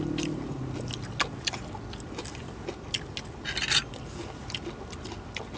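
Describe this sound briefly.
Close-up eating sounds.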